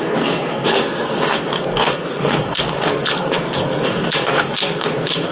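A person chewing close to the microphone with open-mouthed lip smacking: a run of wet clicks and smacks, a few each second.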